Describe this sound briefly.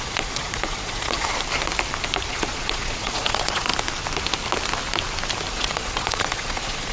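Rain falling, a steady hiss with many separate drops ticking close by at irregular moments.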